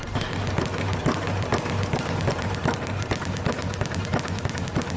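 A fast, even run of sharp cracking impacts, many per second, over a steady low hum.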